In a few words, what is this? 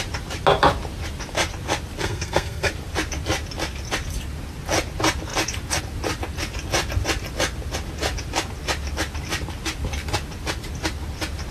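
chewing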